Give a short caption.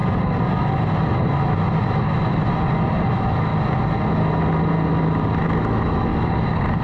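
Hobby stock dirt-track race car engine running hard at racing speed, heard from inside the cockpit. A loud, steady engine note that rises and dips slightly in pitch through the laps.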